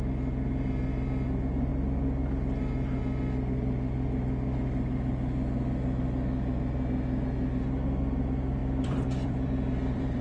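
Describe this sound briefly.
Komatsu PC16 mini excavator's diesel engine running steadily under load as the machine digs and swings its bucket, heard close up from the machine itself.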